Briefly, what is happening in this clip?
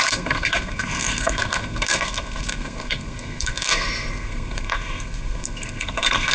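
LEGO Technic plastic parts clicking and tapping as they are handled, pulled apart and set down on a tabletop: irregular sharp clicks.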